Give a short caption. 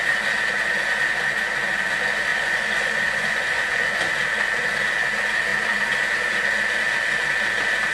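Thermomix food processor running steadily at speed 4, blending the green tapenade, with one strong high tone.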